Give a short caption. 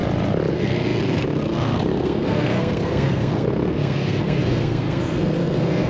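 Suzuki LT-Z sport quad's engine running under the rider, its revs rising and falling again and again as it is throttled on and off, with the engines of nearby dirt bikes and quads mixed in.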